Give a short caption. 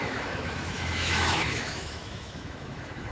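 Road traffic on a city street.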